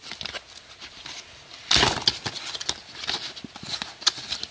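Small cardboard speed-cube box being opened by hand. The flaps rustle and scrape, with one sharp snap about two seconds in, then scattered soft clicks and rustles of the cardboard.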